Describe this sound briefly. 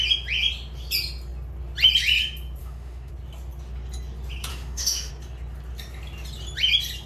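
Fischer's lovebirds calling: short, shrill squawks and chirps in irregular clusters, with brief lulls between, over a steady low hum.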